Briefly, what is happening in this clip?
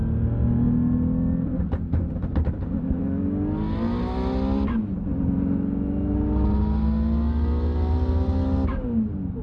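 Mitsubishi 3000GT VR-4's turbocharged V6, built to about 1200 hp on 40 psi of boost, heard from inside the cabin. It runs steadily at low revs.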